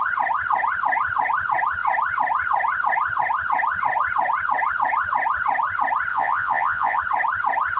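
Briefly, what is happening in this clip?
Australian police car siren in yelp mode: rapid, evenly repeating rising-and-falling sweeps, steady and unbroken.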